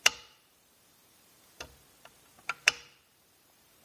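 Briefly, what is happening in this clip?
Sharp metallic clicks and clacks from the Craftsman 109.21270 lathe's forward-reverse lever and end gears as the lever is shifted by hand and the gears mesh. They come singly and in small clusters.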